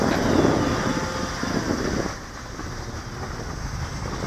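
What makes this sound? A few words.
RC airplane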